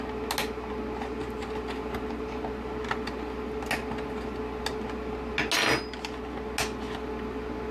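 Metal teaspoon clicking against a car instrument cluster's plastic dial face while prying off a gauge needle: a few sharp separate clicks, with a longer, louder rattle of metal and plastic just before six seconds in. A steady low hum runs underneath.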